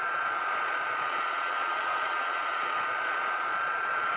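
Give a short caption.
Pratt & Whitney JT9D-7 turbofan engines of a Boeing 747-200 running at a constant setting: a steady, loud rushing drone with a high, unwavering whine of several close tones on top. Nothing in it rises, falls or stops.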